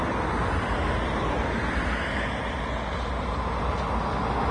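Steady road traffic noise from a highway, with a constant low rumble underneath and no distinct single event.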